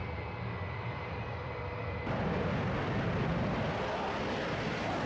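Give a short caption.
Sukhoi Su-35 jet engines whining at taxi power, the whine slowly falling in pitch.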